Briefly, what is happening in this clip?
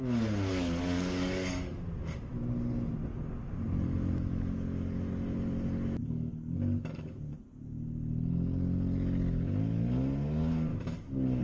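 Volkswagen Up!'s three-cylinder engine, loud through a cat-back straight-through exhaust and heard from inside the cabin, revving up through the gears and dropping back again and again. Sharp pops crackle from the exhaust as the revs fall off.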